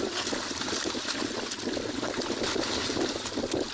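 Many fish thrashing in muddy water held in a net, a continuous dense splashing and churning.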